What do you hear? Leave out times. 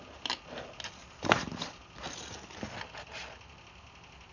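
Handling noise from a sneaker being held and turned over in the hand: scattered soft knocks, taps and rubbing on the rubber sole, with a few louder clicks.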